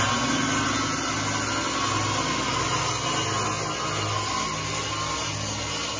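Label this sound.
circular saw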